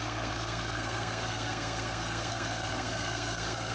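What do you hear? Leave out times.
Turbocharged tractor diesel engine idling steadily, with an even low hum that does not change in pitch.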